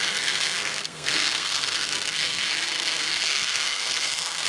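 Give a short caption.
Jointer planing a pine board.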